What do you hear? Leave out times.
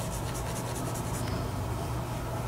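Graphite pencil shading on sketchbook paper: a faint, steady scratching made of quick little strokes as the lead is rubbed over the paper to build up a darker tone.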